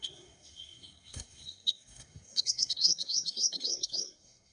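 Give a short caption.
A caged minivet (mantenan gunung) singing.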